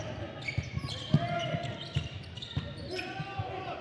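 Basketball being dribbled on a hardwood gym floor, short irregular knocks, over faint voices and crowd noise echoing in a large gym.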